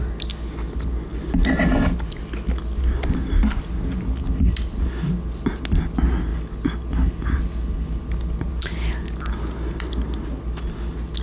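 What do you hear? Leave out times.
Close-miked chewing of soft, saucy macaroni and cheese, with scattered wet mouth clicks and smacks.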